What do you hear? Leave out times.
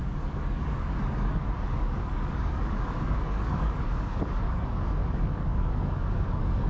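Mazda MX-5 NC's 1.8-litre four-cylinder petrol engine running steadily at a calm cruise, heard from the driver's seat of the open-top roadster with tyre and wind noise.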